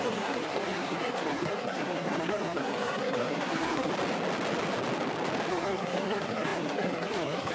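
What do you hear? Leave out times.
Steady rush of wind over choppy lagoon water, with small waves lapping.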